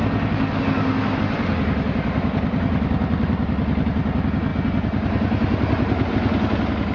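ATV engine running close to the microphone, its rapid firing pulses steady throughout; the engine note drops to a lower pitch about one and a half seconds in.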